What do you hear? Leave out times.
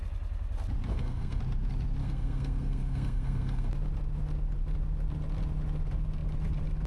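Polaris Ranger XP side-by-side's engine running.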